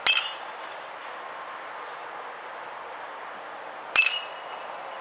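Metal baseball bat hitting a ball twice, about four seconds apart, each contact a sharp ping with a brief ring.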